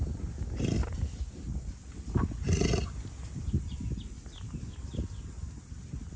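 Two grunts from an American bison, about half a second in and again near two and a half seconds in, over a steady low rumble.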